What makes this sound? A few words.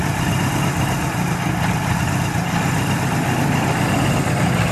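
motorcycle engine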